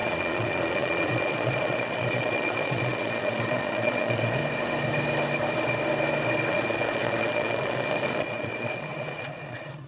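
Drill press spindle running steadily with a constant whine while a spot drill cuts a starter hole in metal angle; it eases off and stops near the end.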